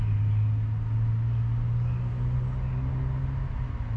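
A low, steady engine-like rumble that fades out near the end.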